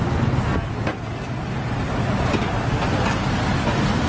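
Road traffic passing on a street, a steady low rumble and noise of car engines and tyres, with a sharp click about a second in.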